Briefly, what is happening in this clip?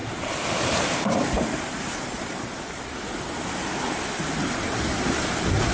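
Sea waves washing onto a shore, the surge swelling and ebbing.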